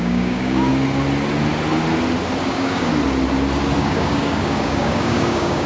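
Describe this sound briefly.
Road traffic passing close by at low speed: the engines and tyres of cars and small vans going past, a continuous noise with engine notes that rise and fall gently as the vehicles go by.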